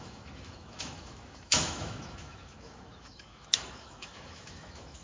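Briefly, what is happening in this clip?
Steel rebar being handled on a slab: irregular knocks and clanks with short scraping tails, about four in all.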